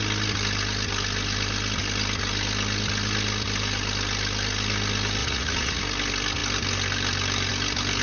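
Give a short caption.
Hercules HXD inline-six engine running steadily on a test stand, on its first run after a long restoration.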